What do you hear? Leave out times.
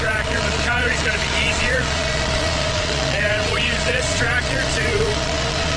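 Farmall 504 tractor engine idling steadily, a constant low hum with a man's voice talking over it.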